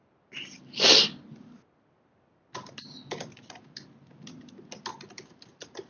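Typing on a computer keyboard: quiet, irregular key clicks from about three seconds in, picked up by an open video-call microphone. About a second in, before the typing, a short breathy rush of noise is the loudest sound.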